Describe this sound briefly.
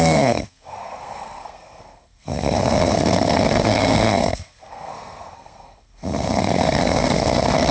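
Yellow Labrador snoring in deep sleep.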